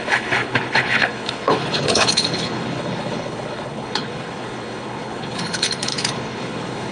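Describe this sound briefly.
Hands handling a watch box and its contents (card, cardboard box parts, foam insert, cloth), making irregular scrapes, rustles and small clicks.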